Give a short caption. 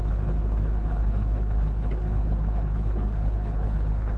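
Skid steer engine idling steadily, heard close up from the machine.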